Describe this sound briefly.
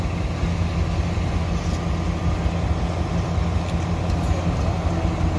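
Boat engine running steadily, a continuous low drone.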